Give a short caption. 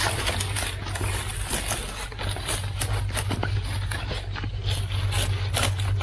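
Dry grass stems and twigs crackling and rustling as a hand pulls them aside around a frog burrow, a dense run of short crackles over a steady low hum.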